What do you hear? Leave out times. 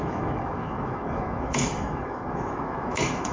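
Irregular sharp clicks and light scrapes of a small screwdriver prying a Motorola 68000 CPU out of its socket on an Amiga 500 Plus motherboard.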